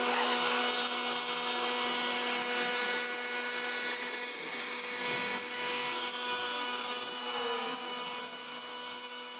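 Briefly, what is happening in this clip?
Small pancake air compressor running with a steady motor hum, while compressed air hisses out of the hose nozzle blowing dust out of a vacuum cleaner.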